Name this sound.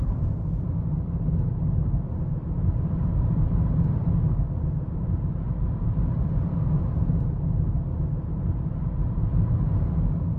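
car interior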